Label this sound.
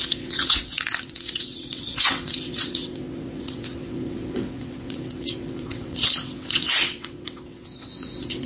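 candy wrapper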